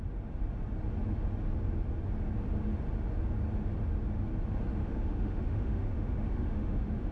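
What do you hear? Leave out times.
Steady road noise from a car being driven, mostly low in pitch.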